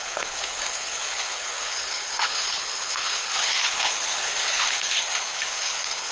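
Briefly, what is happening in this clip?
Insects chirring steadily, a high even drone, with a handful of short sharp clicks and ticks scattered through.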